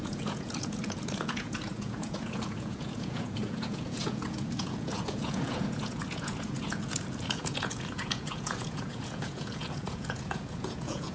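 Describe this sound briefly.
English Cocker Spaniel puppy licking and mouthing food off a metal spoon: faint, irregular small licking and smacking clicks over a low room hum.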